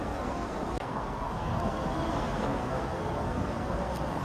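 Street traffic noise: a steady rumble of passing road vehicles, swelling a little in the middle.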